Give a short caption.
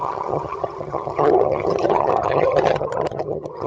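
Pool water heard through a camera held underwater: muffled gurgling and bubbling with wavering, warbling tones and a few sharp clicks.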